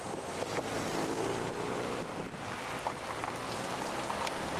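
Wind rushing over the microphone and the rumble of a car rolling slowly over a rough road, heard at an open car window.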